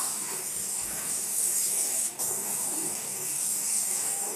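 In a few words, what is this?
car wash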